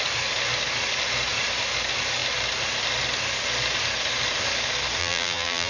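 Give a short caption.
Power hacksaw running steadily, its blade stroking back and forth through a round metal rod to cut it to length.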